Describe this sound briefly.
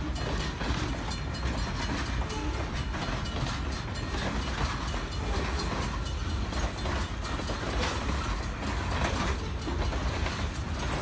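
Freight train passing close by.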